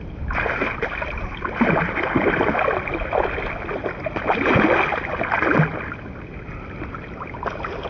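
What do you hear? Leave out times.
A hooked fish thrashing and splashing at the surface as it is fought in on rod and line in shallow water.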